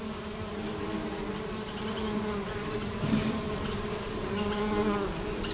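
A swarm of small black stingless bees buzzing around their nest entrance in a tree trunk, a wavering hum that rises and falls. A few short, faint high chirps sound over it.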